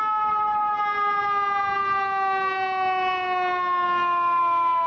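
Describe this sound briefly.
Street traffic with a heavy truck passing.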